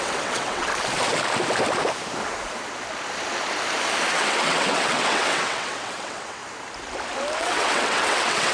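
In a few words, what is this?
ocean waves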